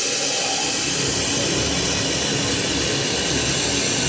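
LightWELD XC handheld laser welder running a wire-fed lap weld on stainless steel: a steady hiss with fine crackling spatter, cutting off suddenly at the end.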